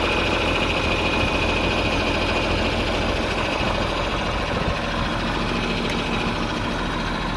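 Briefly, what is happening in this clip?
John Deere 4640 tractor's six-cylinder diesel engine running steadily.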